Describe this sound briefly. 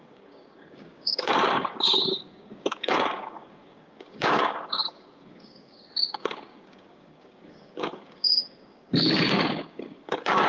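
Squash rally.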